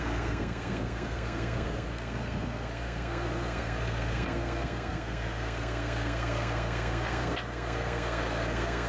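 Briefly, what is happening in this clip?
Bobcat S250 skid steer loader's turbo diesel engine running.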